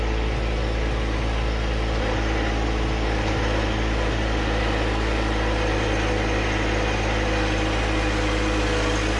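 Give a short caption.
John Deere 1025R compact tractor's three-cylinder diesel engine running steadily at an even speed, with slight shifts in pitch a few times.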